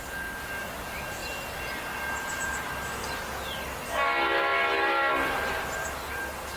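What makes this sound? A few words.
train horn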